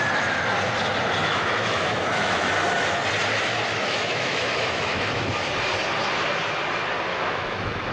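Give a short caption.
The four turbofan engines of a Boeing 747-400 on landing approach: a loud, steady jet rumble and hiss with a whining tone that glides in pitch.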